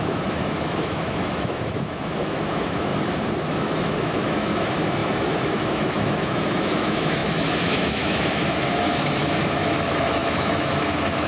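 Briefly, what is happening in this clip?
Union Pacific diesel-electric locomotives running as they pull a train past, a loud steady engine drone with rail noise.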